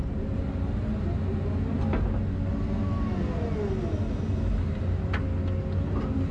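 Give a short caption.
Volvo EC220E excavator working: a steady diesel engine drone with a hydraulic whine that rises and falls as the machine moves.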